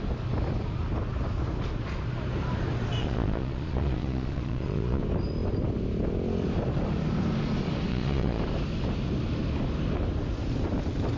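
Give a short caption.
Motor scooter riding in city traffic: a steady rumble of wind on the microphone over the scooter's engine and the surrounding traffic.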